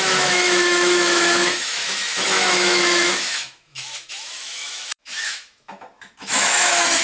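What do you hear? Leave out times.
Cordless drill boring into ceramic wall tile.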